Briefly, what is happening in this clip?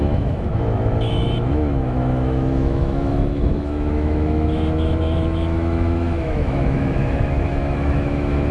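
TVS Apache RTR 160 4V's single-cylinder engine pulling the motorcycle along, over the rush of wind on a helmet-mounted camera.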